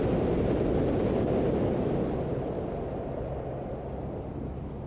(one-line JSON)
{"title": "Allée Lecourtois, Saint-Pair-sur-Mer, France - 008 AMB MER ST PAIR SUR MER GROSSES VAGUES MIX PRE 6 HAUN MBP 603 CARDIO ORTF", "date": "2021-05-26 17:39:00", "latitude": "48.81", "longitude": "-1.57", "altitude": "6", "timezone": "Europe/Paris"}